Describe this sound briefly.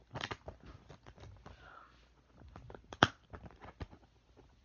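Plastic clicks and rattles of a disc being pressed and pried off the hub of a Blu-ray case and handled.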